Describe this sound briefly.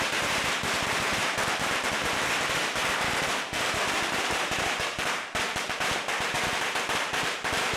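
A long string of Chinese firecrackers going off in a continuous, rapid crackle of bangs, with two brief dips in the barrage.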